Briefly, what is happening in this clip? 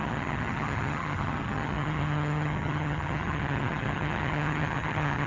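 Steady road traffic noise.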